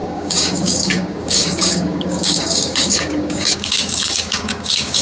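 Green onions being peeled and trimmed by hand with a small knife: faint, irregular crisp tearing of the papery outer skins, busier in the second half.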